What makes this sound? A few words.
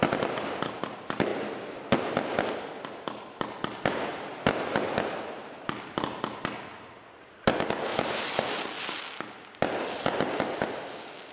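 fireworks cake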